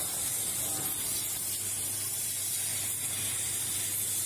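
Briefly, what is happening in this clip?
Steam jet hissing steadily from the nozzle of a Scarpavapor steam shoe-cleaning machine as it is played over a shoe.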